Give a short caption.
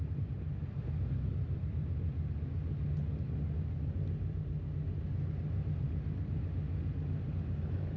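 Car engine running steadily at low speed, heard from the open cockpit of a convertible, a constant low drone.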